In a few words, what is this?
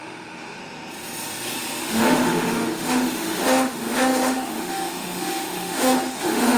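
wood lathe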